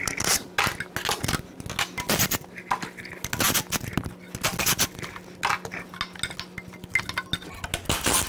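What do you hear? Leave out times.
Cordless impact wrench run in short hammering bursts to remove exhaust heat-shield bolts, mixed with metallic clanks and rattles of the sheet-metal heat shield being worked loose.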